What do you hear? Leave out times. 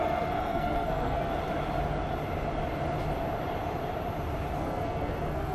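AV-8 Harrier jet in flight.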